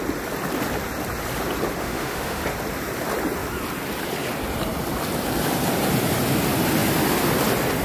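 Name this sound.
ocean waves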